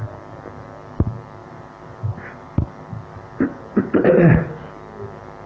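Steady electrical hum in the recording, with two sharp clicks and, about three and a half seconds in, a brief wordless vocal sound from a man.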